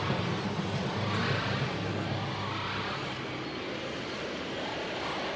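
Steady low rumble with a rushing, wind-like noise from the film's soundtrack, easing slightly about two seconds in.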